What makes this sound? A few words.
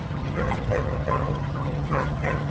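dog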